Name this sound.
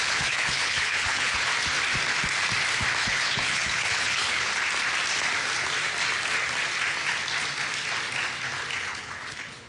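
applause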